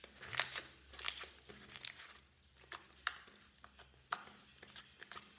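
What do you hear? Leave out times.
Fingers poking and squeezing soft glitter slime, making irregular sticky clicks and crackles.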